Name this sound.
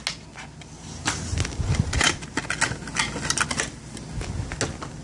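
blister pack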